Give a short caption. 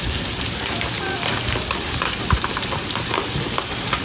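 Stir-fry of shrimp, chicken, sausage and vegetables sizzling steadily in a frying pan, with sharp clicks and scrapes of a utensil against the pan as cooked macaroni is added.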